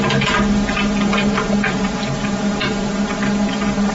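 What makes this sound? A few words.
computer keyboard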